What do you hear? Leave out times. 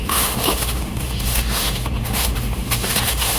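Corrugated cardboard flaps of a building-block box being folded and pushed into place by hand: scraping and rustling of cardboard.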